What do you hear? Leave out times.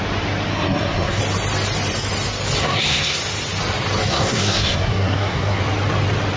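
Wet glass-lens grinding and polishing machines running with a steady motor hum and the wash of water on the spinning wheels.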